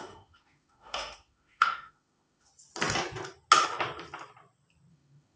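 Short knocks and rustles of hands handling green chillies and a kitchen knife on a counter: five separate sounds, the longest and loudest about two and a half and three and a half seconds in.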